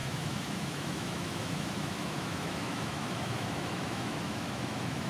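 Steady, even hiss of outdoor background noise with a low rumble beneath it.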